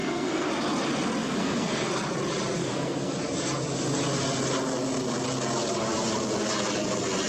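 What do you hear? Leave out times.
ATR twin-turboprop airliner flying low overhead on approach.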